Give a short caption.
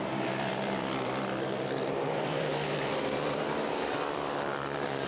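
Racing ATV (quad bike) engines revving up and down as the quads lap an asphalt circuit, the pitch rising and falling with each gear change and corner.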